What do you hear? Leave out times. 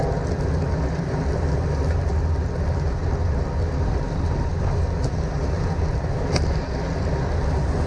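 Wind buffeting the action-camera microphone and road noise from a road bike ridden at race speed, a steady low rumble throughout.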